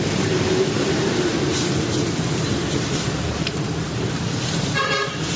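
Steady low rumbling background noise, with a brief pitched sound about five seconds in.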